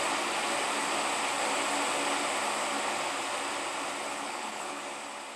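Steady rushing noise like running water, with a faint high-pitched whine, fading out over the last few seconds.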